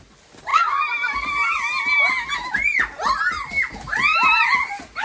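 Children squealing in high-pitched cries: one long held squeal starting under a second in, then several shorter squeals that rise and fall.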